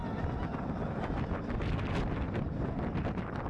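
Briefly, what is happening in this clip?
B&M floorless roller coaster (Batman: The Dark Knight) train running through its course: heavy wind rush on the rider-held camera's microphone over the rumble of the train on the track.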